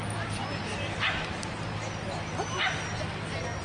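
A dog giving two short, sharp yips about a second and a half apart, over a steady low hum.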